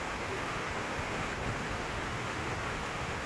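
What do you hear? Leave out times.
Floodwater rushing fast down a street: a loud, steady rush of churning water.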